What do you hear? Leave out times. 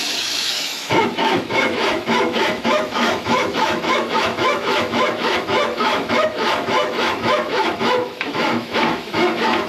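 Kitchen faucet running water into a sink whose drain line is clogged with grease.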